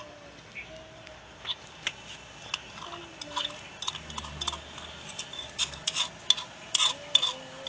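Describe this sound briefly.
Metal kitchen utensils clinking and tapping at irregular moments, with a few faint held tones underneath.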